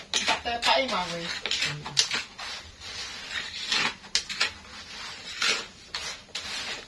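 Spatula scraping and stirring krupuk crackers through hot sand in a clay frying pan, a run of short gritty strokes. A voice is heard briefly about a second in.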